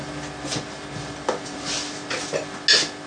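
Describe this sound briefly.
Kitchen containers being handled on a table: scattered light knocks and clinks.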